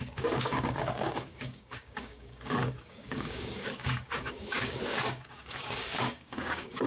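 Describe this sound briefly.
Cardboard packaging being handled: a printed sleeve slid off a microphone box and the inner box's flap opened, with irregular rustling, scraping and small taps of card.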